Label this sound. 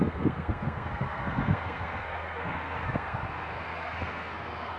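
microphone buffeting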